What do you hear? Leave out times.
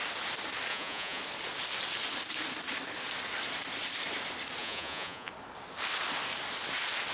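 Steady hissing, rain-like noise from the bicycle being cleaned.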